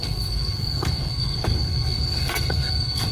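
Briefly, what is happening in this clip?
Crickets trilling steadily on one high note, with irregular knocks and taps scattered through.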